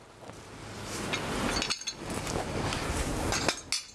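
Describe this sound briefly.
Plastic packaging crinkling and rustling, with metal parts clinking and knocking, as table saw wheel-assembly parts are pulled from the carton and unwrapped.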